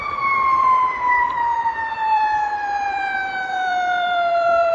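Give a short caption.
Fire truck siren wailing: one long, slow fall in pitch.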